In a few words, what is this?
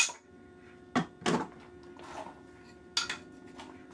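miter saw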